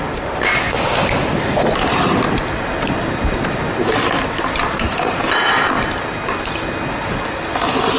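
Light rustling and scattered small clicks of hands at work on a kitchen counter, tying a rolled beef fillet with kitchen string and handling kitchen scissors. The loudest rustle comes a little past the middle.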